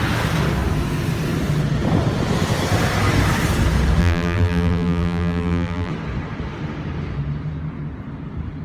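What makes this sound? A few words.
traffic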